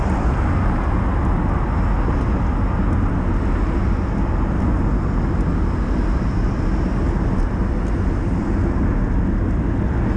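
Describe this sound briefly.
Steady wind rumble on the microphone and tyre-on-tarmac road noise from a bicycle riding along a road, with a few short clicks or rattles.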